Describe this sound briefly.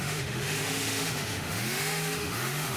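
High-horsepower mud bog truck engine revving hard under throttle, its pitch swinging up and down.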